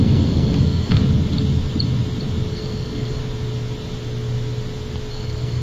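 Low steady background rumble and hum, with a faint steady tone above it.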